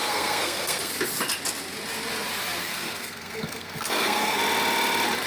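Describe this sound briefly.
Industrial sewing machine running at speed as it stitches denim.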